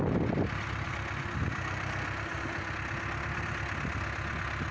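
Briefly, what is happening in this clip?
Ostrówek backhoe loader's diesel engine running steadily.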